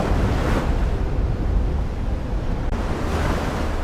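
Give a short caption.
Ocean surf.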